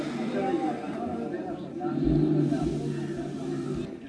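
Indistinct chatter of a group of men talking. Around the middle a louder low rumble comes in for about a second.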